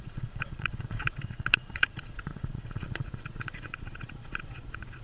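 Footsteps on asphalt, a few sharp clicks and slaps a second as people walk, over a steady low rumble.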